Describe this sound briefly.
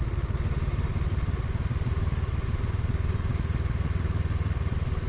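Honda Rebel 500's parallel-twin engine running steadily as the motorcycle rolls slowly downhill, with a steady rush of wind and road noise.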